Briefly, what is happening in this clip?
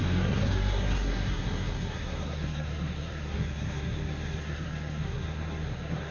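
Compact tractor engine working hard as its front loader pushes dirt.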